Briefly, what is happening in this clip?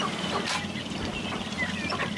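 Sharp-tailed grouse displaying.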